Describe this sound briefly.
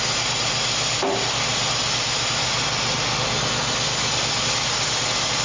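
TimberKing B-20 portable bandsaw mill's engine running steadily, with a single sharp click late on.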